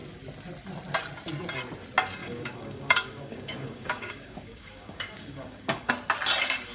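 Metal serving fork and spoon clinking and scraping against a metal serving platter and plates as roast potatoes are served out: sharp clinks about once a second, with a longer run of scraping near the end.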